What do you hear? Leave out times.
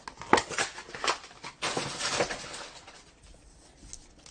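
A retail pack of baseball cards being torn open by hand: irregular tearing and crinkling of the wrapper packaging, coming in bursts with quieter gaps between.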